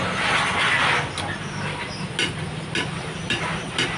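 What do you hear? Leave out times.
Eating by hand from a ceramic plate: fingers mixing rice and jengkol, with several sharp, irregularly spaced clicks and taps against the plate and soft rustling of the food.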